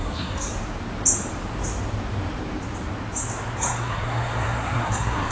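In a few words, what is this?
animal chirps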